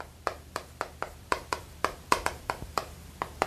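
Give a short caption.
Stick of chalk writing on a chalkboard.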